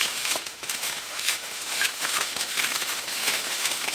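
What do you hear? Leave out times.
Yucca leaves being stripped off the trunk by hand: a continuous run of crackling, tearing rustles.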